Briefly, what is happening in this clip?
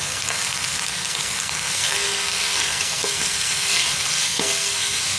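Pork pieces with ginger frying in oil in a metal wok, giving a steady sizzle.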